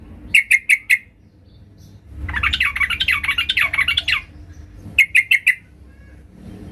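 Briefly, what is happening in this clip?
Caged yellow-vented bulbul calling loudly.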